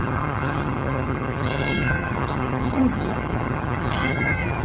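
Domestic cat meowing twice: two short, high meows, the first about two seconds in and the second about four seconds in, each falling slightly in pitch.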